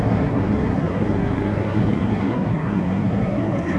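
A boat's engine droning steadily, a low even hum with the wash of water under it.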